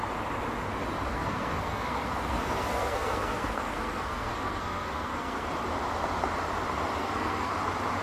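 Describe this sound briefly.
Road traffic.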